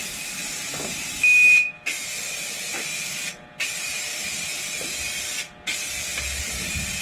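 Aerosol spray can of high-build primer spraying in five bursts of one to two seconds with short gaps between them. The hiss carries a thin high whistle, which turns briefly loud and shrill about one and a half seconds in.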